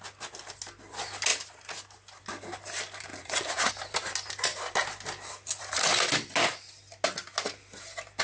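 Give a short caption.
VHS cassettes and their cardboard sleeves handled and moved about on a table: irregular rustling and scraping with short plastic clacks.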